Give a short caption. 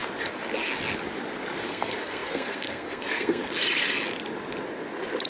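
Spinning reel being cranked to retrieve line, its gears whirring and ticking steadily.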